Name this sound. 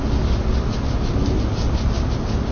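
stubble scratching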